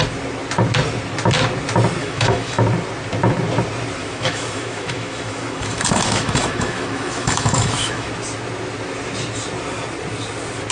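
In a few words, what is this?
handling noise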